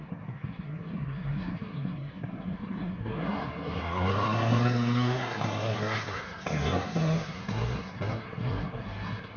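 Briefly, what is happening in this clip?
Off-road motorcycle engines revving.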